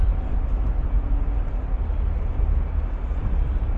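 Passenger ferry under way: a steady low engine rumble with a rushing noise over it.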